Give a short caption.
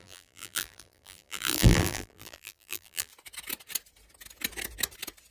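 WE Knives Upshot folding knife whittling a strip of pine 2x4: the blade shaves and splits the wood in irregular scraping cuts.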